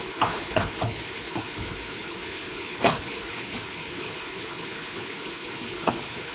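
Kitchen knife cutting bell pepper and tomato on a wooden cutting board: a handful of sharp taps of the blade on the board at uneven intervals, the loudest about three seconds in. Under them runs a steady sizzle from a pan of vegetables frying on the stove.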